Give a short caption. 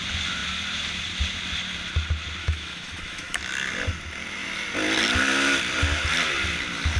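Motocross bike engine heard from the rider's onboard camera, revving up and dropping back over and over as the rider accelerates and shifts, with frequent low thumps and wind rumble on the microphone.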